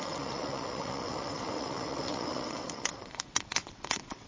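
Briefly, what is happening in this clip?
Jetboil MiniMo canister gas stove burning with a steady rushing hiss.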